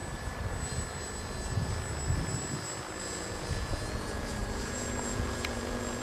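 Remote-controlled autogyro flying overhead, its motor and propeller giving a steady high whine. An uneven low rumble from wind on the microphone runs under it.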